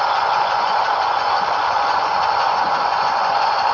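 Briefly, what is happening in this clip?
A sound-fitted OO-gauge Class 156 model running on the layout: its DCC decoder plays a steady diesel-unit engine sound through the model's speaker, mixed with the rattle of its wheels and running gear on the track.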